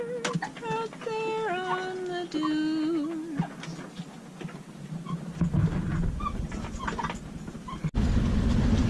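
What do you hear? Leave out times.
Strong gale wind across a sailboat's cockpit: a steady rushing, with the wind buffeting the microphone.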